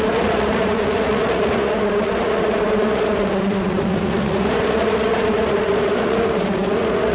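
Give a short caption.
Electric motors and propellers of a small FPV aircraft, loud and close through its onboard camera's microphone: a steady buzzing whine whose pitch wavers slightly up and down with throttle changes.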